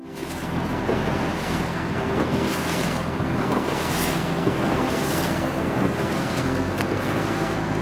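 Wind buffeting the microphone over open water, with the wash of water around a small sailboat. It cuts in suddenly just after the start and keeps surging in gusts.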